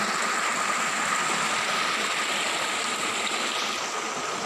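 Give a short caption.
Fast, turbulent river water rushing over rocks.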